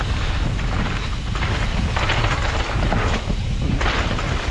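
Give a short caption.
Mountain bike ridden fast down a dirt trail.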